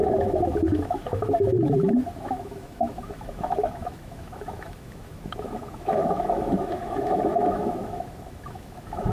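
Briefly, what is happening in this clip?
Muffled underwater water sound heard through a camera's waterproof housing.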